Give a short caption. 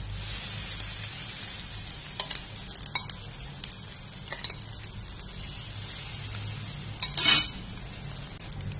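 Rava appe batter sizzling as it is spooned into the hot, oiled cups of an appe pan, where cumin and sesame seeds are frying. A spoon makes light clicks against the pan and bowl.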